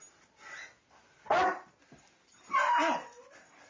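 Dog barking during tug-of-war play: a soft bark, then a short loud bark about one and a half seconds in and a longer loud one just before three seconds.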